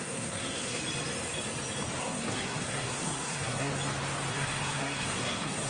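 Large vertical band saw ripping lengthwise through a wood slab: a steady, dense screech of the blade cutting wood over the running machine. A low steady hum joins about two and a half seconds in.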